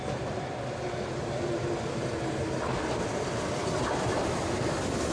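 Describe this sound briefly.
Keihan 600 series two-car electric train running into the station, growing steadily louder as it nears.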